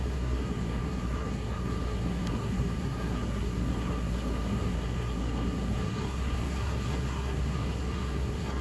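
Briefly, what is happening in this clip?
Cabin noise inside a Bombardier CRJ-900 on final approach: a steady low roar from the airflow and the rear-mounted CF34 turbofans, with a thin, steady whine above it.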